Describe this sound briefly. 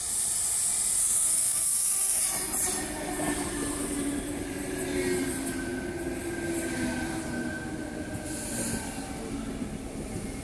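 Double-deck electric suburban train running alongside a station platform.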